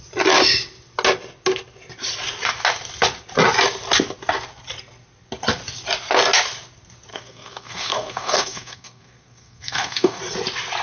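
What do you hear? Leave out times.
Chunks of microwaved Argo cornstarch being handled in a disposable aluminium foil pan and a plastic tub: irregular bursts of clattering and crunching, with short pauses.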